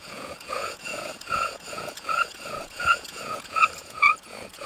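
Bow drill spindle spinning in the notch of a wooden hearth board as the bow is sawed back and forth, the wood giving a squeaky rub on each stroke, about three every two seconds and growing louder near the end.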